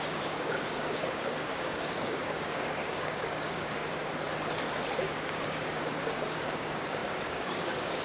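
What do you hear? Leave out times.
Steady hiss of rain falling in a wet forest, with many short, thin, high bird calls scattered through it.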